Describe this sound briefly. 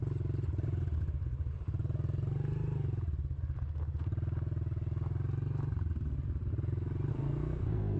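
Small single-cylinder four-stroke engine of a Honda pit bike running.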